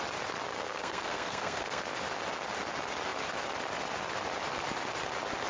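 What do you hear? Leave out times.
Steady rain falling on a tarp shelter and the grass and trees around it, a dense even hiss of drops.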